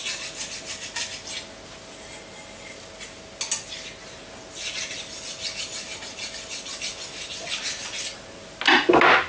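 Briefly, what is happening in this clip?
Fine polishing stone rubbed lightly in small circles up and back along a steel steak-knife edge held in a sharpening jig, a soft, hissy scraping that comes in stretches with short pauses. This is the final polishing stage, taking out the scratch pattern to give a highly polished edge.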